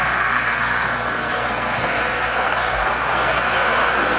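A steady rushing noise drone with no clear pitch, easing a little in the middle and swelling again near the end.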